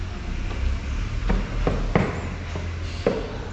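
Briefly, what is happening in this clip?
A handful of short, separate knocks of wooden planks being set in place or tapped, over a steady low rumble.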